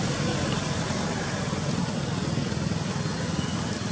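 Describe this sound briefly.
Road traffic.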